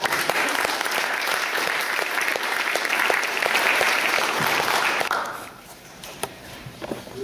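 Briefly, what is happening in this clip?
Audience applauding, many hands clapping together.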